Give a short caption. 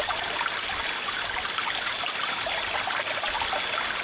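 Steady outdoor ambience.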